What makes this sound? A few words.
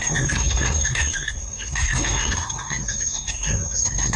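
bird nest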